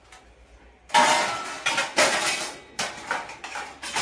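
Stainless steel plates and vessels clanking as they are set onto a metal dish rack. The first second is quiet, then comes a run of sharp metal clanks, each ringing on briefly.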